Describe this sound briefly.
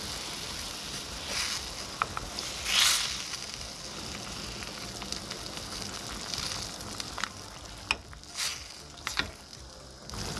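Spicy soft-tofu stew boiling hard in a pan on the stove, a steady sizzling bubble, with a few knocks and scrapes of a wooden spatula in the pot.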